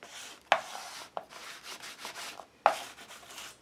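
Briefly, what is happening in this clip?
Foam ink blending tool rubbed in repeated strokes over paper pages, a dry scratchy rubbing, with about three sharp taps along the way.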